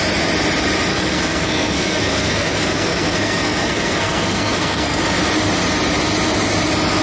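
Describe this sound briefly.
Sugarcane harvester running steadily as it cuts and feeds standing cane.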